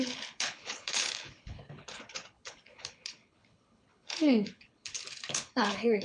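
Small plastic building-set pieces clicking and clattering against each other and a wooden tabletop as a pile is sorted through by hand, a run of short sharp clicks. A child's voice is briefly heard too: a short hum at the start and a few vocal sounds around the middle.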